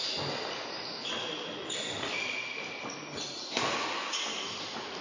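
Badminton doubles rally on a wooden court: sports shoes squeaking and feet thudding as the players move, with sharp racket strikes on the shuttlecock, one at the start and a louder one about three and a half seconds in.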